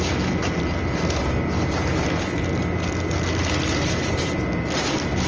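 Crushed biscuit crumbs being poured into a stainless steel bowl: faint soft taps and rustles over a steady low background hum.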